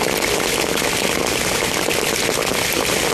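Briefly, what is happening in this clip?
Steady rain falling on a surface, a constant hiss with many separate drops striking as sharp ticks.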